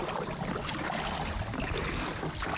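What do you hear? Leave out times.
Kayak paddling.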